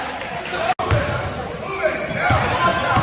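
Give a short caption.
Basketball game sounds in an echoing gym: the ball bouncing on the hardwood, sneakers squeaking in short high chirps, and players and spectators calling out indistinctly.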